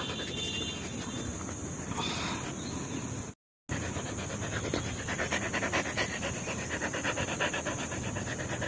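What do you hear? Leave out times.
Siberian husky panting close to the microphone in quick, even breaths.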